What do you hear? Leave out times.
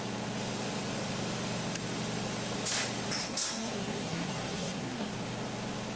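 An ABB industrial robot's gripper releasing and catching a bouncing ball.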